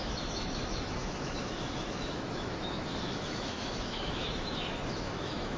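Wind blowing through a barley field as a steady rustling hiss, with swallows twittering in short high chirps, most of them in the middle of the stretch.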